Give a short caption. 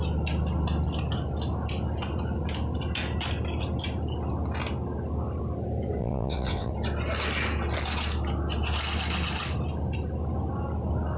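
Stick (SMAW) welding arc crackling irregularly on a P91 alloy-steel pipe joint, over a steady low hum.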